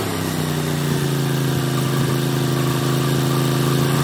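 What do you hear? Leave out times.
Range Road 5032 bandsaw mill's gasoline engine running steadily under load as the band blade saws through a plum log.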